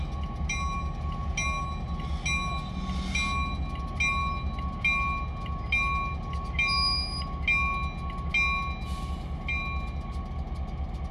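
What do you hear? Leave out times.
Diesel switcher locomotive engine running steadily as it passes slowly.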